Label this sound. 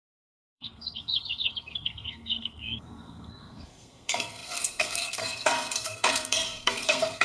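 cooking pot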